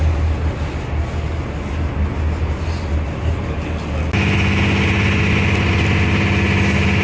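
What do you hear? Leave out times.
A ferry's engine drones steadily in a low, even hum over a rush of wind and churning water.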